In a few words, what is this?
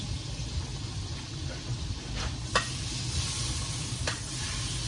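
simmering pan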